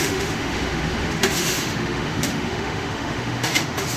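A metal spoon scraping and clinking against a steel plate a few times as boiled macaroni is pushed off it into a frying pan, over a steady low hum.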